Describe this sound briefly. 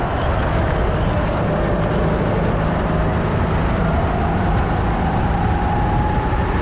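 Onboard sound of a Sodi rental racing kart's four-stroke engine at racing speed.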